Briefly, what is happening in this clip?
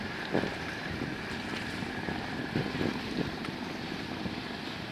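Wind buffeting the microphone in gusty thumps over a steady rush of boat engines and wash on the water.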